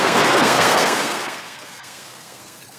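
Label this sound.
ocean waves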